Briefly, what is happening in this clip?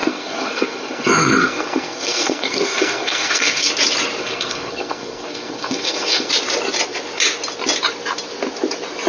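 Steak knife and fork scraping and clicking on a dinner plate while cutting a steak.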